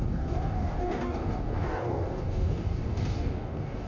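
Ropeway gondola running through the station: a steady low mechanical rumble with a faint whine, and bursts of clatter about a second in and again just after three seconds.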